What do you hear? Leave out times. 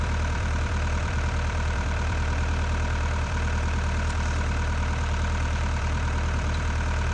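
An engine idling steadily: a constant low hum with an even stack of tones that holds the same pitch and level throughout.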